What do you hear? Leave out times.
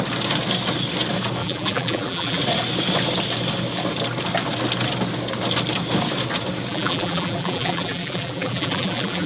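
Drum-style rotary chicken plucker running: a steady motor hum under the spray of a garden hose into the steel tub, with frequent irregular knocks as the scalded chicken tumbles against the rubber plucking fingers and its feathers are stripped off.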